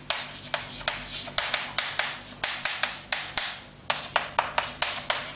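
Chalk writing on a blackboard: scratchy strokes with many sharp taps as the chalk meets the board, several a second, with a brief pause about three and a half seconds in.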